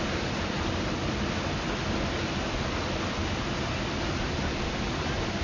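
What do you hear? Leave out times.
Verzasca River rushing down a short whitewater cascade over rocks: a steady, even sound of churning water.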